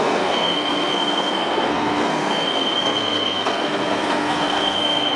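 Hydraulic riveting machine working: a steady mechanical din with a high whine that sounds three times, each for about a second, and a few sharp clicks.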